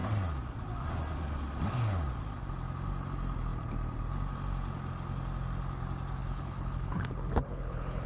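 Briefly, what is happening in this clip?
Motorcycle engine running at low revs.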